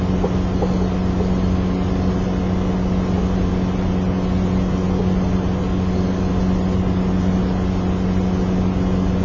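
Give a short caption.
Steady hum of a small electric motor or appliance running, a constant low drone with overtones at an even level.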